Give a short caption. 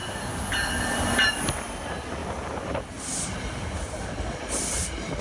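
Commuter train running past close by.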